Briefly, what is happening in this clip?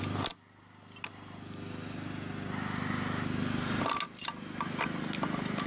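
Pipe wrench clicking and knocking against the steel fittings of a gas meter.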